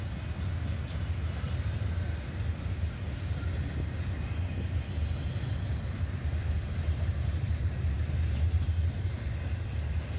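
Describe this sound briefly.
CSX intermodal freight train's double-stack and trailer cars rolling past.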